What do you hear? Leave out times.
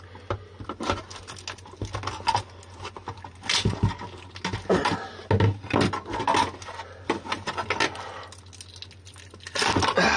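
Plastic e-bike battery case being pried apart: irregular clicks, knocks and scrapes of a plastic pry tool and a screwdriver against the case and the glued-in cell pack.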